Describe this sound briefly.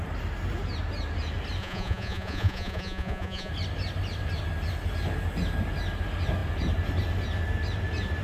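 Palace on Wheels coaches rolling past along the platform as the train pulls out: a steady low rumble of wheels on rails with a faint high whine.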